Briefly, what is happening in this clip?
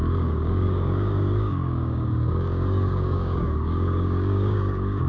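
Dirt bike engine running under changing throttle as it is ridden along a trail, its pitch rising and falling with the throttle, heard from a camera mounted on the rider.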